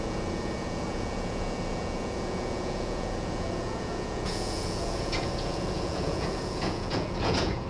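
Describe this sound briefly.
Nose Electric Railway 1700 series electric train running along the line, a steady rumble heard from the front of the car.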